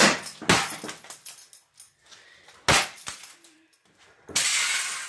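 Steel chain swung down onto a Kindle e-reader lying on a board: two sharp smashing strikes in quick succession, two more about three seconds in, and a harsh rasp lasting most of a second near the end.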